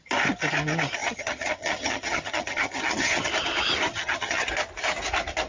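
Rapid, irregular rough scraping strokes, repeated many times a second.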